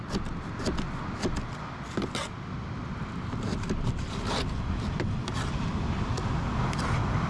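Meat cleaver chopping fish into small slices for burley on a plastic cutting board: irregular sharp knocks, roughly two a second, over a steady rumble of surf. The rumble drops away near the end, leaving only the chops.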